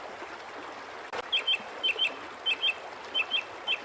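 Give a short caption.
Small birds chirping in scattered runs of short high calls, over a steady background hiss.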